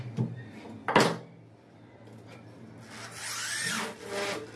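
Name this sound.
electric drill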